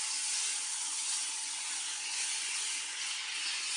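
Chicken, mushrooms and broccoli sizzling in a hot nonstick pan as they are stirred, a steady hiss with a faint steady hum underneath.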